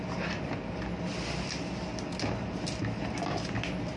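Several light clicks and knocks as an electric fan's motor and wired parts are handled during disassembly, the loudest about three and a half seconds in, over a steady background hum.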